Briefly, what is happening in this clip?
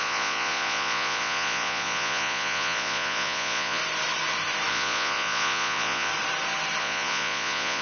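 Angle grinder with a cut-off disc cutting through the rusted sheet metal of a car's wheel arch. It runs at high speed with a steady whine, and the motor pitch sags and recovers as the disc bites.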